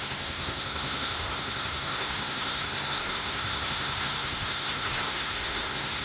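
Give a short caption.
Large sawmill band saw ripping a beam of white teak (gmelina): a loud, steady machine noise with a bright high hiss of the blade running through the wood.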